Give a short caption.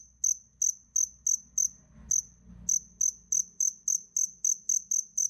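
Two male black field crickets chirping loudly at each other in a face-off.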